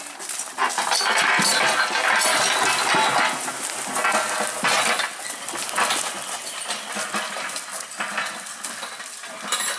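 A bullock team dragging a log past: the log chain clinks and rattles and the steel log shoe scrapes over the leaf-littered ground, with the bullocks' hooves trampling. It grows loud about half a second in, then fades as the team moves off.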